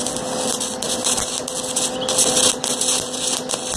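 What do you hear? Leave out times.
Gasless flux-core wire-feed welder arc crackling and popping irregularly while welding a stainless steel tube, over a faint steady hum.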